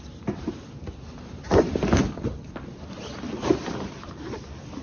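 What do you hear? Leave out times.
Clothing and bag handling: puffer-jacket fabric rustling, zippers pulled on the jacket and a backpack.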